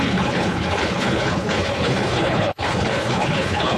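Busy outdoor street ambience: a steady wash of background noise with indistinct crowd voices and irregular clattering knocks.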